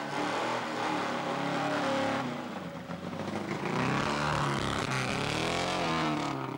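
Racing saloon car's engine revving hard as it launches from the start line and accelerates up the road, its pitch climbing, dropping at a gear change about two and a half seconds in, then climbing again and falling away near the end.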